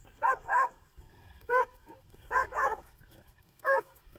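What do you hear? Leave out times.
Dutch Shepherd barking at the helper in protection work.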